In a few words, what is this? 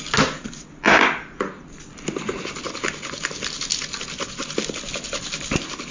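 spice shaker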